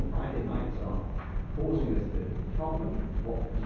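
Indistinct speech from people in a meeting room, over a steady low hum.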